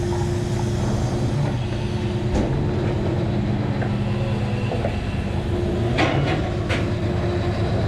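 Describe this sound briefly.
Crab boat's diesel engine and deck hydraulics running, a steady low drone with a steady hum over it, while the hydraulic block hauls pot line and sea water rushes along the hull.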